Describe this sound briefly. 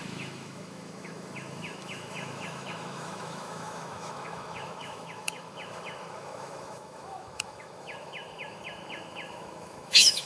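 Outdoor ambience.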